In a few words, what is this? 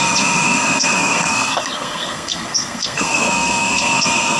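birds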